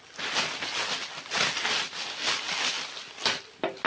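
Clear plastic bag rustling and crinkling as it is handled, then a short sharp knock near the end.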